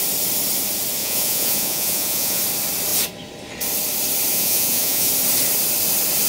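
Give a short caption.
Hiss of air from a GSI Creos PS.770 gravity-feed airbrush spraying paint in passes close to the canvas.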